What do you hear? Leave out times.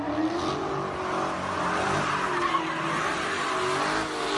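A car's engine revving up and down while its tyres squeal and skid through a smoky donut.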